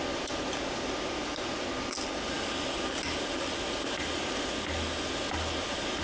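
Eating sounds: a metal spoon and fork clicking and scraping on a plate, with mouth and chewing sounds, as irregular sharp clicks about one or two a second.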